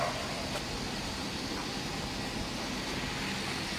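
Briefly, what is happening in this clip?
Steady mechanical hum and hiss of workshop machinery around a balancing machine.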